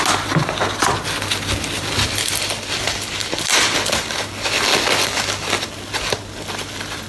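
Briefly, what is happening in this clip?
Wrapping paper and tissue paper rustling, crinkling and tearing as a small gift is unwrapped by hand.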